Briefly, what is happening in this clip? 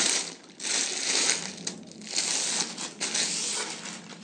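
Plastic-wrapped metal shelf frames being handled and lifted out of a cardboard box: the plastic wrap crinkles and rustles in irregular stretches.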